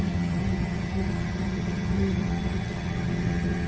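CTS T-70/350 temperature test chamber running: a steady low hum with a fainter high tone above it.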